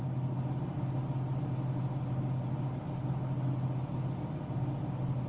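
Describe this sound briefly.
Car cruising at a steady highway speed, heard from inside the cabin: an unchanging low hum of engine and road noise.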